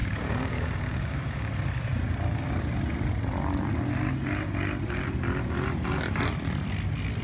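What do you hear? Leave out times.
ATV engines running and revving.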